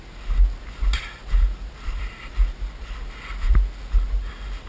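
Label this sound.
footsteps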